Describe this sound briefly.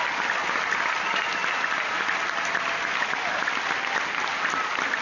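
Large theatre audience and cast applauding at a curtain call.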